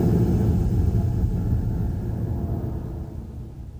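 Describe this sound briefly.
The closing tail of a drum and bass track: the drums have stopped, leaving a low rumbling bass drone with sustained pad tones.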